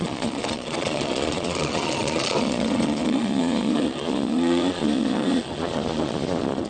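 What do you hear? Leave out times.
KTM 150 SX two-stroke dirt bike engine, ridden hard, its pitch rising and falling again and again as the throttle is opened and closed. Short knocks and clatter from the bike run through it.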